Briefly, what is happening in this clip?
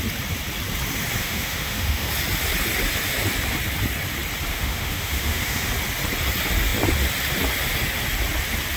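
Wind noise on the microphone over the steady wash of small waves breaking on a sandy beach.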